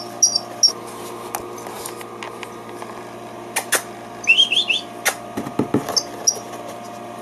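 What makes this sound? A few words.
nestling bird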